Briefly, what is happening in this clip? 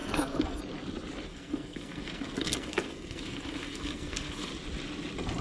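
Specialized Pitch mountain bike rolling along dirt singletrack.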